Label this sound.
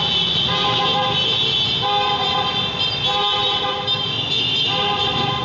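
car horn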